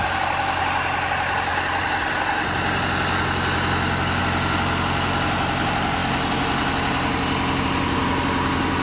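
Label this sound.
sprayer engine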